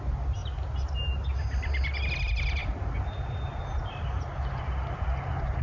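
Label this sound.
bird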